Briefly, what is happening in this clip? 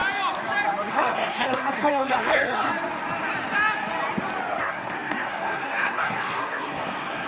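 Indistinct overlapping voices of spectators and young players calling out and chattering around a youth football pitch, with no clear words.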